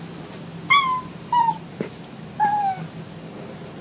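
A tabby cat meowing three times in short calls, each dropping slightly in pitch. The cat is crying at the door to be let out.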